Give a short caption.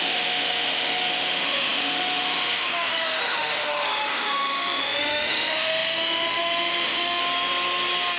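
Thickness planer running and planing short sipo mahogany boards.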